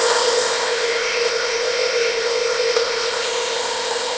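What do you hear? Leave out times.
Electric hand mixer running at a steady speed with a constant whine, its beaters whipping eggs and sugar into a light, fluffy foam.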